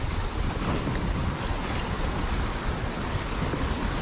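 Rushing white water of a small river rapid, churning right around a kayak as it runs a ledge. Steady and loud.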